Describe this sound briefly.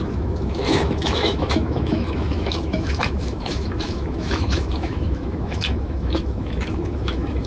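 A person eating rice and egg curry by hand: chewing with many short, wet mouth clicks, and fingers squishing the rice together on a plate.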